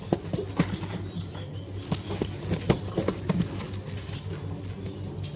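Scattered light clicks and taps from Shami pigeons shifting and stepping about, densest between about half a second and three and a half seconds in, over a low steady hum.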